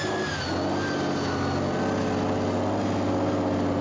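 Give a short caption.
An off-road 8x8 trial truck's diesel engine revving hard as it pushes through deep mud, its pitch rising and falling again and again under load, with a high whine that follows the revs.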